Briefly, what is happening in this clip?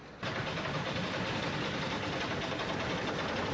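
Miniature steam locomotive.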